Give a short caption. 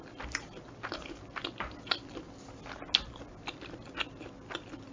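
Close-miked chewing and mouthfuls of kimchi fried rice: wet smacking and small crunches in a steady run of clicks, with a few sharper clicks.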